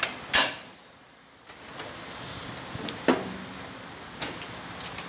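Two sharp knocks about three seconds apart, the first the louder, with a lighter one after, as a Volvo truck's cab shock absorber is worked into its top mount.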